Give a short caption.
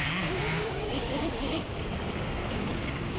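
Electric dirt bike's QS138 brushless motor whining, its pitch rising and falling with the throttle, over a steady low rumble.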